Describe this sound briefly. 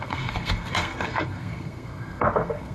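A glass reed-diffuser bottle and its cardboard box being handled on a stone countertop, with the bottle's metal cap being twisted off: scattered light knocks and clicks.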